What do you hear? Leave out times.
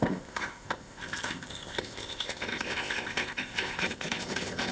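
A few sharp clicks as the plastic and magnet pieces are handled.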